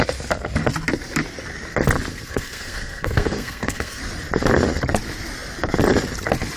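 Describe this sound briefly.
Camera handling noise: irregular knocks and short rustling bursts as the microphone is jostled and rubbed against clothing.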